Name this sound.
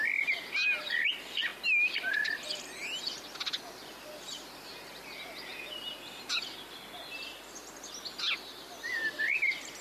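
bird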